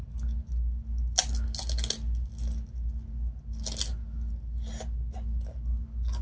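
Bites and chewing of a crisp tostada made on a large lime-flavoured Tostitos tortilla chip, giving a series of sharp crunches, the loudest about one to two seconds in and again about three and a half seconds in. A faint steady hum runs underneath.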